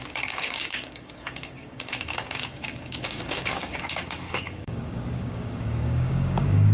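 Plastic snack packets crinkling and rustling as a hand rummages through them on a wire rack, in quick irregular crackles for about five seconds. Near the end a low humming rumble swells up and becomes the loudest sound.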